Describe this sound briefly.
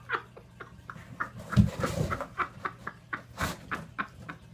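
House cat scrambling in and out of a cardboard box: a run of scratches, taps and knocks on the cardboard.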